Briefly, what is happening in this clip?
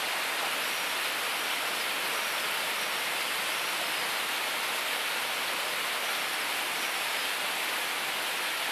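Steady rushing of a river running close by, an even unbroken water noise.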